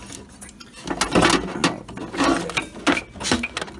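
Irregular clicks, knocks and scrapes of a graphics card being worked loose from its motherboard slot and plastic retention clip inside a steel PC case. They start about a second in and go on until near the end.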